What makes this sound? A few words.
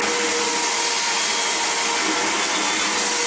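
vacuum cleaner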